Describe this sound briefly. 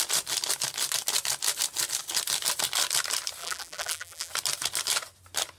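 Crayola oil pastel scribbled fast across crumpled notebook paper.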